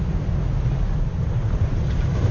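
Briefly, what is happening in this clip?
Heavy ocean surf breaking and washing over rocks at close range, a loud steady roar with a choppy low rumble of wind on the microphone.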